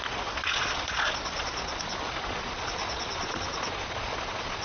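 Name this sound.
yogurt cup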